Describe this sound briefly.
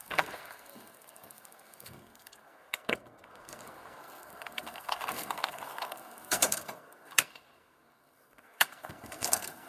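Stunt scooter wheels rolling and rattling over asphalt and ramps, with about ten sharp clacks and bangs from the deck and wheels striking the ground on tricks and landings.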